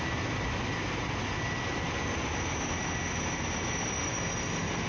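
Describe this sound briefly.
Diesel engines of a JR Hokkaido KiHa 283 series express railcar idling at the platform: a steady hum with a thin, high-pitched whine over it.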